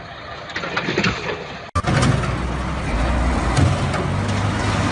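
Truck engine running; about two seconds in it breaks off abruptly and a louder, steadier low engine rumble takes over, with a few sharp knocks.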